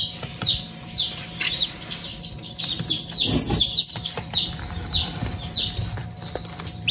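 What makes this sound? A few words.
chicken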